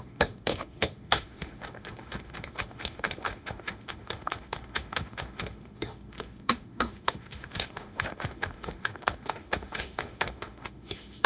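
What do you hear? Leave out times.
A metal fork beating eggs with chopped tomatoes and herbs in a dish, clicking rapidly against the dish in quick runs with brief pauses.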